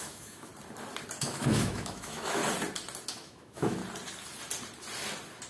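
A plastic-taped cardboard parcel being handled and shifted on a concrete floor: irregular rustling and scraping, with the strongest bump a little over a second in.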